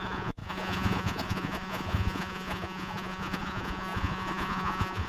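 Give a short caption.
Street ambience of vehicle traffic on a rain-soaked road.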